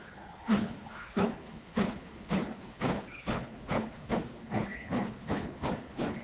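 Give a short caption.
GWR Castle-class 4-6-0 steam locomotive 5043 Earl of Mount Edgcumbe pulling away, its exhaust barking in sharp chuffs.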